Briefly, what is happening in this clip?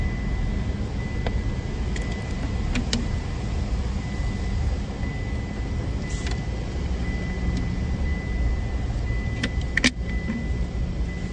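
Car driving, a steady engine and road rumble heard from inside the cabin.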